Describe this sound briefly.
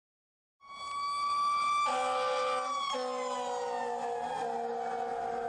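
Fire engine siren wailing, sliding slowly up and down in pitch.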